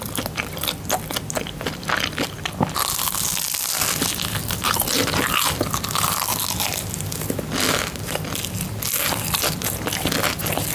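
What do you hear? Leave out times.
Biting and chewing a Korean corn dog with a crunchy fried, sugar-coated crust.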